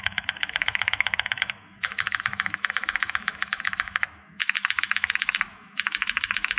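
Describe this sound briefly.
Fast, continuous typing on a Fried Head 丹鹤 80 gasket-mount mechanical keyboard with factory-lubed 68 g BP Studio OS switches and GMK keycaps.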